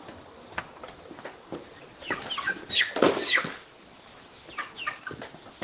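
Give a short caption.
Chickens calling.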